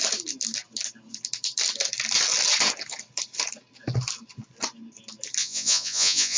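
Trading-card pack wrappers being torn open and crinkled by hand in a string of crackly bursts. The loudest tear comes about two seconds in, and another comes near the end.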